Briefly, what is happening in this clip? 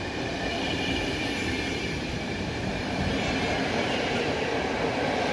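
Electric-hauled passenger train running past on the rails. The wheels clatter over the rail joints in a regular rhythm.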